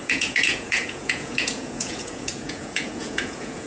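Mustard seeds popping and crackling in hot oil in an iron kadhai: irregular sharp pops, most of them in the first couple of seconds and fewer after. The crackling shows the oil is hot enough for the tempering.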